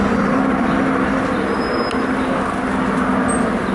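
Aérospatiale Alouette II helicopter circling overhead, its rotor and turbine making a steady low hum. A single brief click comes about two seconds in.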